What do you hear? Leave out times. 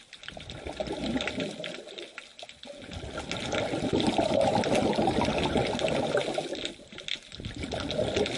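Scuba regulator exhaust bubbles heard underwater.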